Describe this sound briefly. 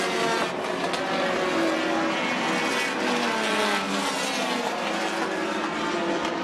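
Several four-cylinder dash-series race cars running at speed on a paved oval. Their engines rise and fall in pitch without pause as they pass and accelerate off the turns.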